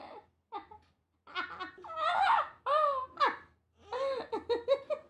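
A woman laughing in a string of short bursts that are loudest in the middle.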